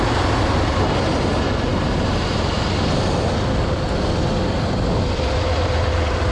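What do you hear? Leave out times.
BMW G650 Xcountry's single-cylinder engine running steadily under way, heard from on the bike, its note drifting slowly up and down with speed, over rushing wind and road noise.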